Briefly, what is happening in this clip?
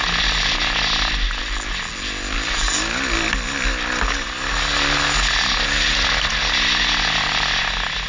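Motocross dirt bike engine heard from on board, its revs rising and falling over and over as the rider works the throttle and gears.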